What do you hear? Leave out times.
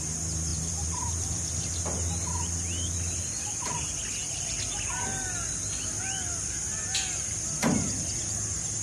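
Open-country birds calling over a steady high-pitched insect drone.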